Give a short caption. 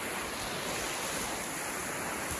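Small waves breaking and washing up a sandy beach: a steady wash of surf that swells and ebbs.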